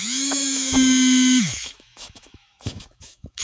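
Smartphone vibrating for an incoming call: a steady motor buzz that spins up, gets louder about half a second in and stops after about a second and a half. A second buzz starts just before the end.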